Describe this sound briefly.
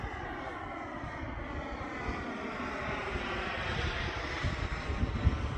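Radio-controlled BAE Hawk model jet flying past and away overhead, its engine giving a high, steady whine that slowly slides down in pitch.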